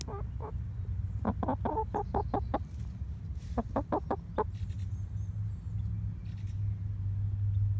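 Chickens clucking close by in short runs of quick calls, over a steady low hum, after a brief silence at the start.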